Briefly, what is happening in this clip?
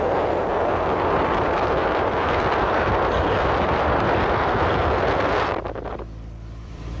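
Wind and road noise rushing in through an open car window while driving, over a low engine hum.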